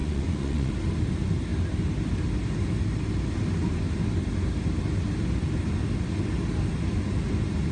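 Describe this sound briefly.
Steady low rumble of engine and airflow noise inside an airliner cabin during the landing approach.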